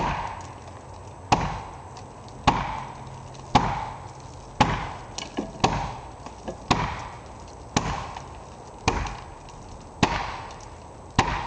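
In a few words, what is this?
wood striking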